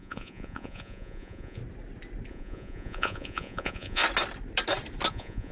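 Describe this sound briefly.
Irregular clinks and light knocks of kitchen utensils.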